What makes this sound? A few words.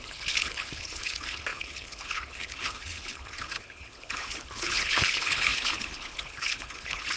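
water splashing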